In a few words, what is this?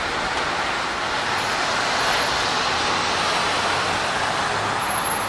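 traffic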